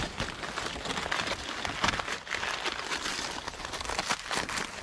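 Dry, dead corn leaves and husks crinkling and crackling as a hand pushes through the stalks and pulls at them to pick an ear of corn, a dense run of small irregular crackles.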